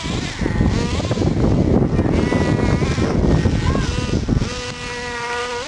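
Radio-controlled car being driven, its motor whining in a pitch that rises and falls with the throttle. A dense rushing noise joins it through the middle stretch, then gives way to a steadier held whine near the end.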